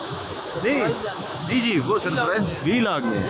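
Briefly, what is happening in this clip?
Men's voices in short bursts of talk over a steady rush of running water from a mountain stream.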